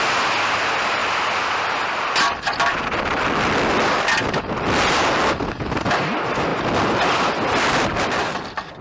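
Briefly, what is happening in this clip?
High-power rocket's onboard camera: a loud, steady rush of air as the rocket climbs and coasts, fading slightly.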